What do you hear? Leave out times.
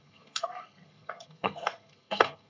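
A perforated steel skimmer knocking and scraping against a nonstick kadhai while it stirs pieces of edible gum (gond) frying in ghee.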